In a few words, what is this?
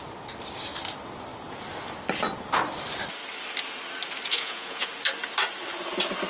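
ratchet wrench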